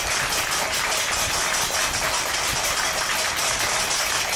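A group of girls clapping their hands, a steady round of applause.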